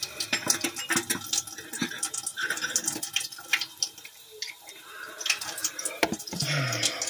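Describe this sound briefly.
Kitchen sink tap running while dishes are washed by hand, with frequent clinks and clatters of dishes knocking together.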